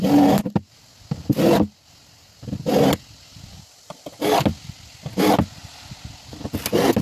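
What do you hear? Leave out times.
Irregular hollow knocks and bumps on the canoe's aluminium hull, about ten over the stretch, some with a brief ring, as the hull is worked on from underneath to set screws in the patch holes.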